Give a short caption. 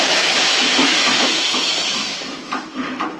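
Pressurised gas hissing out of a refrigerator's sealed-system tubing as the filter drier is cut out.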